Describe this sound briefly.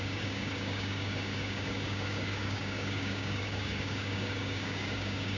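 Belt-driven wood lathe drive running steadily: the motor, belts and line-shaft pulleys make a continuous mechanical hum.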